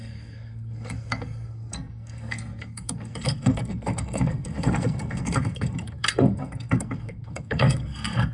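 Steel bolt-type puller's forcing bolt being cranked down with a wrench against a small engine's flywheel: rapid, ratchet-like metallic clicking. Several loud sharp metal knocks come in the last few seconds as the flywheel is drawn off its shaft.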